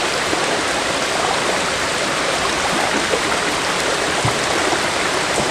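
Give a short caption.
Nature ambience of steady rushing water.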